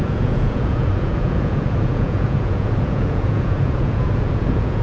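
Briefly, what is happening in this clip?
Inside an R211A subway car: the steady rumble of the train rolling and braking into a station, with a faint whine falling slowly in pitch as it slows to a stop.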